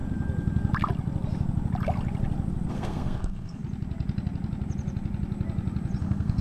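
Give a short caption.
A steady low rumble.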